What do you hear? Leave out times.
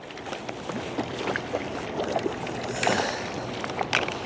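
River water rushing steadily, with scattered small clicks and splashes.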